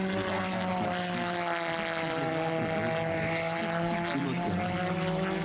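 Model aircraft pulsejet running on the ground, a loud continuous drone holding a steady pitch.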